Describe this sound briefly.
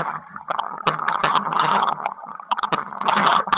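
Underwater spearfishing: a faint steady underwater hiss.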